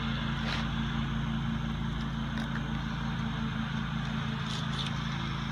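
A steady low mechanical hum throughout, with a few faint scrapes and ticks as a knife cuts through a small sunfish on a plastic cutting board.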